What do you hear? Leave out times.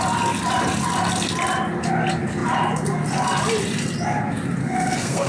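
Water running.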